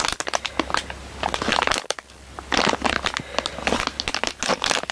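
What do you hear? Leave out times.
Clear plastic and card blister packaging of a small toy railway signal crinkling and crackling as it is handled and opened by hand, in irregular spells with short pauses.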